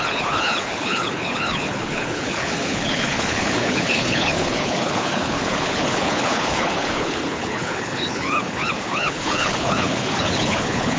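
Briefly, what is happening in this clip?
Beach ambience: ocean surf washing in and out in slow swells, with short runs of quick, repeated bird chirps a couple of times.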